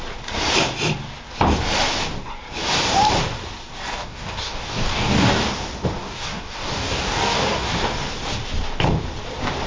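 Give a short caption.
A quilted mattress being manhandled against a wooden bed frame: fabric rubbing and scraping on wood, with a few dull knocks along the way.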